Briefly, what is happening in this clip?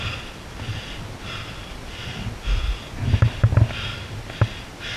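Skis hissing and scraping over bumpy packed snow.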